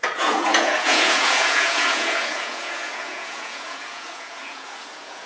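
Toilet flushing: a sudden rush of water about a quarter second in, loudest for the first couple of seconds, then gradually dying down to a quieter, steady run of water.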